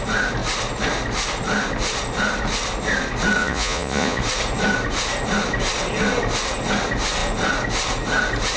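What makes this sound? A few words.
sawmill machinery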